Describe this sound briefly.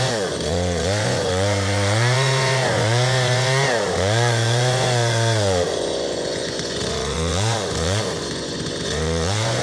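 Stihl MS 250 two-stroke chainsaw making a felling cut into the trunk of a standing white elm.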